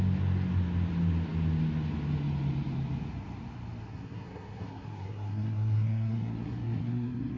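A motor vehicle engine running close by: a low drone whose pitch shifts slowly. It eases off about four seconds in and grows louder again around six seconds.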